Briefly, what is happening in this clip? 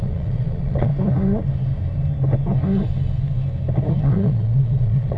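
Car driving: steady low engine and road rumble, with frequent irregular ticks over it.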